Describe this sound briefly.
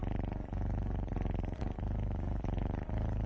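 Kitten purring loudly, very close to the microphone.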